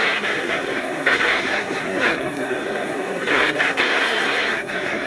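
Butane torch burning with a loud, steady hiss as its flame heats the quartz banger of a dab rig; the flame is shut off suddenly near the end.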